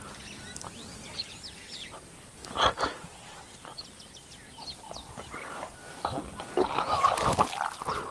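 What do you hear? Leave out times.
Young lion retching and heaving: a few short, sudden heaves spread apart.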